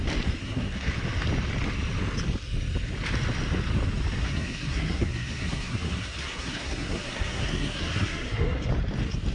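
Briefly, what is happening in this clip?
Wind rushing over the microphone of a camera on a mountain bike riding down a dirt trail, mixed with the tyres rolling on dirt and the bike rattling, with short knocks scattered throughout.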